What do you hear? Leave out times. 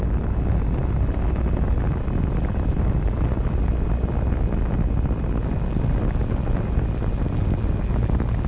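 Wind buffeting the onboard camera's microphone on a DIY 350-size quadcopter in flight, over the steady high whine of its electric motors and propellers.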